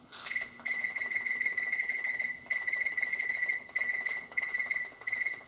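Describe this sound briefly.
Electric range's control panel beeping as the oven is set to preheat.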